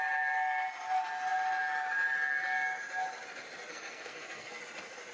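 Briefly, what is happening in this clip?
Steam locomotive running sounds from a Zimo sound decoder's small speaker in an OO-gauge Hornby A4 Bittern model, swelling and fading as the model passes.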